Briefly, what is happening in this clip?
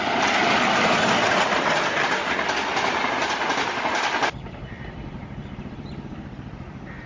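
A train horn blast.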